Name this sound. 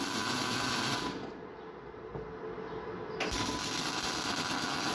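welder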